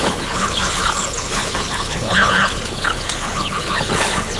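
Waterfowl calling on the water, with one short call about halfway through, faint against quiet outdoor background.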